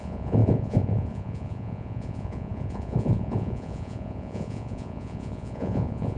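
Sanyo Shinkansen train heard from inside the car as it approaches Hiroshima Station: a steady low running rumble with a few heavier thumps from the wheels over the track.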